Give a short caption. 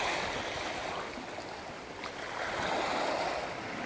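Small waves washing onto the shore.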